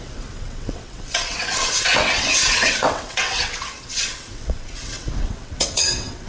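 A spoon stirring and scraping through an onion-and-spice sauce in a cooking pot, with a couple of sharp metal clinks about five and a half seconds in.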